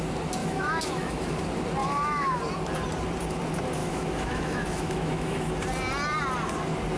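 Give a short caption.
Airbus A319 cabin noise while taxiing: the jet engines' steady hum and drone at taxi power, heard from inside the cabin.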